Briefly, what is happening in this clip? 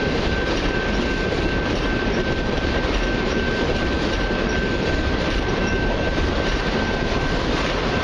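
Freight train of empty crude-oil tank cars rolling past close by: steady rumble and clatter of steel wheels on the rail joints, with a thin, steady high-pitched tone over it.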